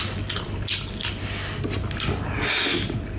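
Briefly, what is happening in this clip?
Close-miked eating sounds: wet chewing and lip smacking in quick clicks, with a few longer sucking slurps.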